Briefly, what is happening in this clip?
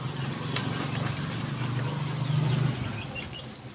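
Small birds chirping over and over in the background, with a few sharp taps as the cats' paws scuffle on the bamboo slats.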